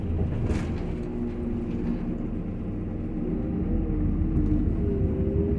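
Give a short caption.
Cabin noise inside a 2007 Irisbus Crossway 12 m diesel bus under way: the engine and drivetrain run steadily, with a whine that glides up and down in pitch. A few short clicks and rattles come from the body.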